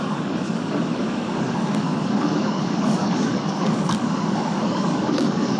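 C2 subway train running through a tunnel, heard from inside the car: a steady rumble of wheels on the rails, with a few sharp clicks around the middle and about a second before the end.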